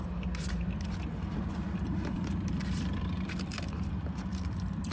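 Plastic fork scraping and clicking against a plastic takeout bowl, a few sharp clicks, over the steady low hum of a car idling.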